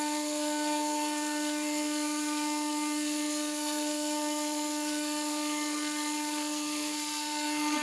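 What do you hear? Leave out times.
CNC router spindle driving a long router bit through a thick solid wood board, a loud steady whine on one pitch with overtones, over a hiss of cutting.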